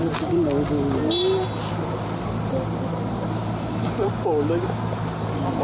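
Insects chirping in the forest undergrowth: a steady, rapid run of short high chirps repeating evenly, over a low steady hum.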